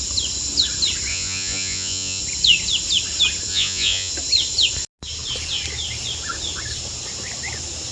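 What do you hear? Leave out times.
Steady high-pitched insect drone.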